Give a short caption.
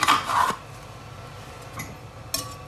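A metal utensil scraping yogurt out of a plastic yogurt pot into a glass bowl. It comes in several spells of scratchy scraping and clicking, with short quiet gaps between them.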